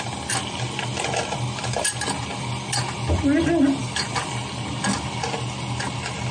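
Pieces of fried chicken dropped into thick masala in an aluminium pot and worked in with a steel ladle: scattered wet knocks and clinks of the ladle against the pot, over a faint sizzle.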